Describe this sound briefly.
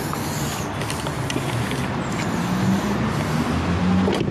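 Steady motor vehicle noise.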